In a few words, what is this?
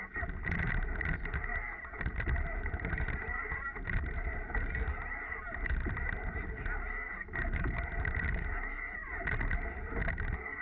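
rowing boat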